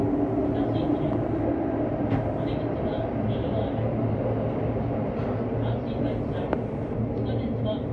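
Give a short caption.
JR West electric commuter train running through an underground tunnel, heard from inside the front car: a steady rumble of wheels on rail with a constant motor hum.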